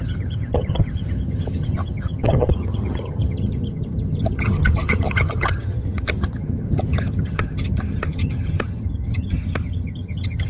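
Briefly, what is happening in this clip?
Scattered plastic clicks and knocks as a Husqvarna 223L string trimmer is handled and readied for a cold start.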